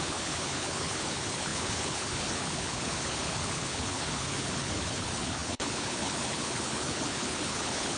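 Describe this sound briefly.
Loud, steady rush of flowing water that does not change.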